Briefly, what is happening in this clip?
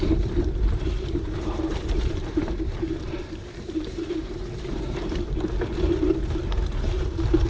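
Cyclocross bike rolling along a dirt forest trail: steady tyre rumble and wind buffeting on the bike-mounted camera's microphone.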